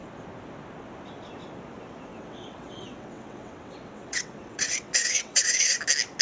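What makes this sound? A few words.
fruit bat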